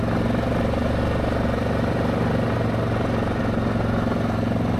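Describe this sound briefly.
ATV engine running at low speed as it rolls along a paved lane.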